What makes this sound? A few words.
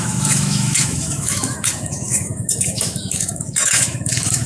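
rooster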